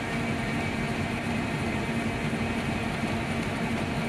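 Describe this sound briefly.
Corrugated-board rotary die-cutting machine running at production speed, printing and cutting pizza-box blanks: a steady mechanical hum over a dense, continuous clatter.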